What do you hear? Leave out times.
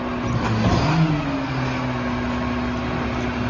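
Mack LR McNeilus rear-loader garbage truck's engine running at idle.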